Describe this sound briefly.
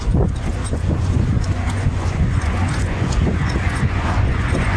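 Outdoor street noise on a handheld phone, with a steady rumble of wind on the microphone and many small handling knocks.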